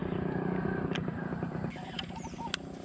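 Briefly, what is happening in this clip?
Shimano Aldebaran BFS baitcasting reel whirring steadily as its handle is cranked through a lure retrieve, with a few sharp clicks.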